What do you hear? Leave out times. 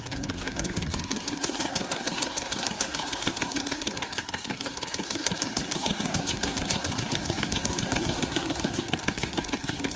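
Small stationary diesel engine of an irrigation pump set running steadily, with a regular firing beat.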